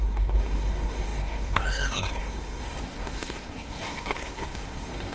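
A Siamese kitten gives one short, high mew that falls in pitch about one and a half seconds in, over a steady low purr from the nursing litter.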